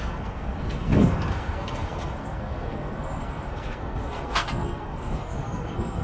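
Steady low rumbling background noise, with one short sharp click a little past the middle.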